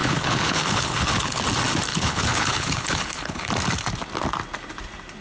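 Thin plastic bag crinkling and rustling as bean sprouts are shaken out of it into a pot of stew. The crackling dies away about four and a half seconds in.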